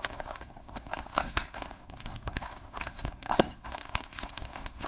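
Wrapper of a pack of baseball cards crinkling and tearing as it is opened, a dense run of sharp crackles.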